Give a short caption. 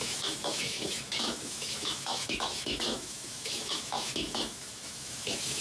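Metal ladle scraping and clanking against a wok as egg and rice are stir-fried, with the rice sizzling.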